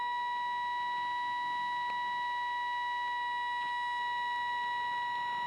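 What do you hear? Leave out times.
Steady, unbroken test tone at a constant pitch, announced as −7 dBFS, sent as part of a shortwave test transmission and heard through a radio receiver with a faint hiss beneath it.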